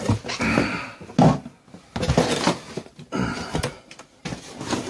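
A steam iron and its base being taken out of a cardboard box and set down on a wooden floor: cardboard rustling and scraping in short bursts, with one sharp knock about one and a half seconds in.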